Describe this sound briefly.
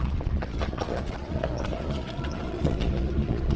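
Electric bike hub motor whining under power in three stretches, its pitch creeping up as the bike gathers speed. Under it are a low rumble and frequent rattles and knocks from the bike rolling over a rough dirt trail.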